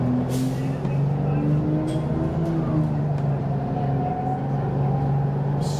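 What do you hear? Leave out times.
Detroit Diesel 6V92 two-stroke V6 diesel of a 1991 Orion I transit bus, heard from inside the passenger cabin while under way: a steady drone whose pitch rises a little and eases back.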